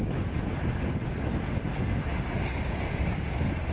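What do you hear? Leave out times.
TU2 narrow-gauge diesel locomotive running as it pulls a train in, engine and wheels rumbling on the rails, growing a little louder as it draws near.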